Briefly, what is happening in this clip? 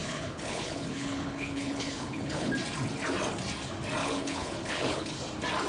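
Cow being milked by hand.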